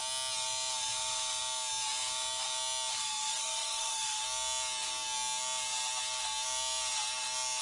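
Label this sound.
electric shaver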